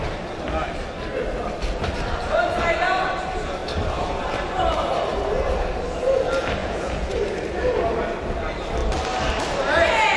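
Voices of spectators and cornermen calling out during a boxing bout, over a steady hall rumble. Dull low thuds come from the boxers' feet and punches.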